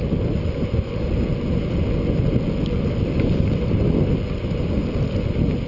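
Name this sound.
wind noise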